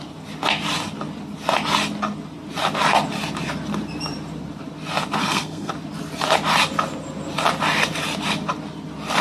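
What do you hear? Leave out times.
Kitchen knife slicing large red chillies thinly on a wooden cutting board.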